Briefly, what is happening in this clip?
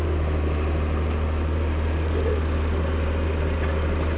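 Tracked excavator's diesel engine running steadily with a constant low hum.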